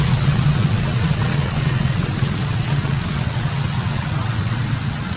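A steady low rumble with a thin, steady high whine above it.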